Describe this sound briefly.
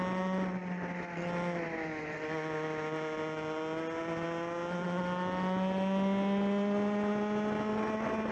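TKM 100cc two-stroke kart engine at racing revs, heard from on board the kart.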